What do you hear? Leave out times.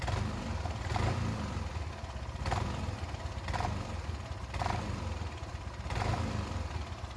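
Yamaha NMAX scooter's engine running with the rear wheel spinning on the stand, the throttle opened and eased off.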